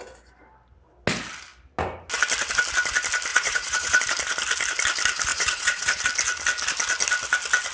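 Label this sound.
cocktail shaker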